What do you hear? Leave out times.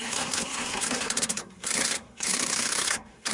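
Hand ratchet wrench clicking on its back-strokes while tightening the conveyor-chain tensioner bolt of a manure spreader: a long run of rapid clicks.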